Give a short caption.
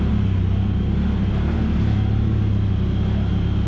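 Honda Talon X side-by-side's parallel-twin engine running as it drives along a dirt trail, its pitch rising and falling with the throttle.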